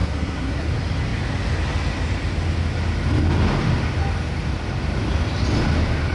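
Steady low rumble of outdoor background noise, swelling once about three seconds in.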